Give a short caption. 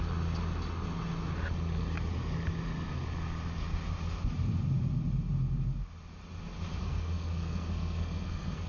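Fast passenger ferry running at speed: a steady, loud engine drone with water rushing in the churning wake alongside.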